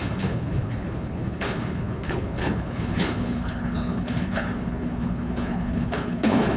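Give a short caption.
Irregular knocks and thumps as a metal stepladder is handled and shifted on the floor.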